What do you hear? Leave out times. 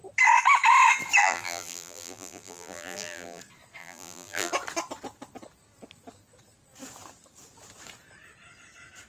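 Young red junglefowl cockerels, eight to nine months old, crowing.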